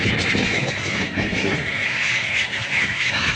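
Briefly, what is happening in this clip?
A large flock of gulls calling all together in a dense, continuous chorus of overlapping cries.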